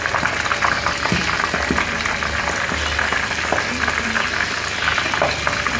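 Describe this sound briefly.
Flour-battered squid pieces deep-frying in hot cooking oil: a steady, dense crackle and sizzle.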